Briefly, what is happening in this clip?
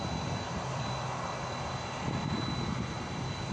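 Distant jet engines of a Boeing 767-300ER running steadily on the runway, a thin steady high whine, with wind gusting on the microphone.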